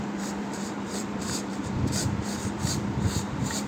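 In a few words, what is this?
servo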